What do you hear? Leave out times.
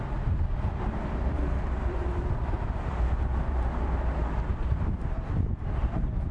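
Loud, steady outdoor background noise with a heavy low rumble, of the traffic-and-wind kind.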